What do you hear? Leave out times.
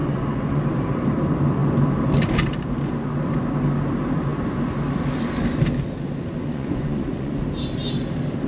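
Car driving, a steady rumble of engine and tyre noise.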